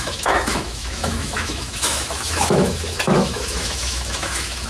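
Kitchen clatter: short knocks of utensils and cookware, once about half a second in and twice close together around the three-second mark, over a steady low hum.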